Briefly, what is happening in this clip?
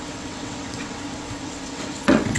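Small metallic clicks, clinks and taps of tiny screws and tools being handled while the strap lug bracket is screwed to a Kodak Retina IIIc camera body.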